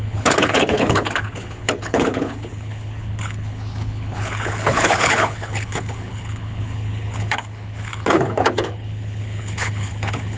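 Plastic trash bags crinkling and rustling inside a wheeled garbage bin as it is rummaged through, in several short bursts. A steady low engine hum from the idling pickup runs underneath.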